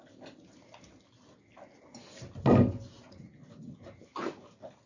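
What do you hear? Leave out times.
Alabai puppies eating from metal pans: soft chewing, lapping and smacking throughout, with a few louder knocks.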